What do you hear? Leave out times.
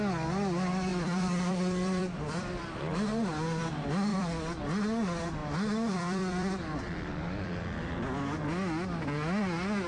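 Yamaha YZ125's single-cylinder two-stroke engine revving hard under riding.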